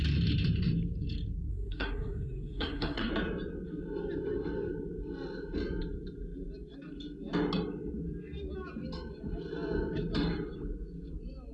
Šv. Stepono g., Vilnius, Lithuania - Construction site wire fence
Dual contact microphone recording of a construction fence. Dynamic sounds - footsteps and cars resonating through the wires, as well as sudden gushes of wind rattling the fence. Recorded using ZOOM H5.